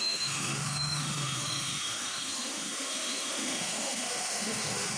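An engine running steadily under a continuous hiss of street noise.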